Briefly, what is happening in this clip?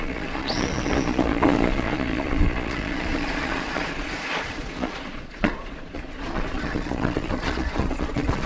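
Mountain bike rolling over a dirt trail.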